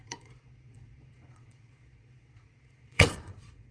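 Single-wire soap loaf cutter slicing a bar off a cold-process soap loaf: a faint click near the start, then one sharp, loud knock about three seconds in as the cut goes through.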